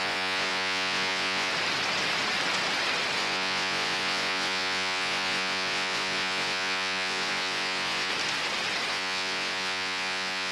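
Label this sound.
rain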